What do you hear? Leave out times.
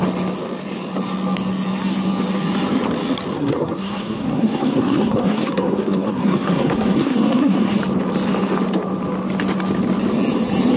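Off-road vehicle's engine running at a steady, unchanging pitch on a trail, with rattles and scattered knocks over it.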